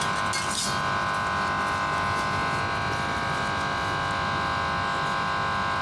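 A steady electrical buzzing hum made of several fixed high tones, with a few faint, soft scrapes of hands mixing chopped potato, onion and chillies into dry gram flour in a steel bowl.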